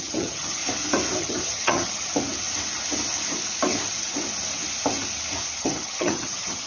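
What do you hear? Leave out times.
Wooden spatula stirring and scraping onion-tomato masala in a nonstick frying pan, with irregular light knocks against the pan over a steady sizzle of oil. The ground spices are being fried down on a low flame.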